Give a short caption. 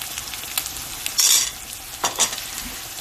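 Food frying in a pan and being stirred, the utensil clicking against the pan again and again.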